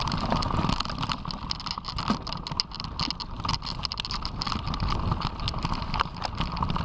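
Mountain bike riding over a rough dirt trail, with a steady rattle of quick clicks and knocks and a heavy rumble of wind on the action camera's microphone.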